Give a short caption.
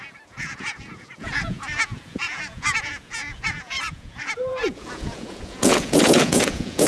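A large flock of barnacle geese calling without pause, a dense chatter of overlapping calls.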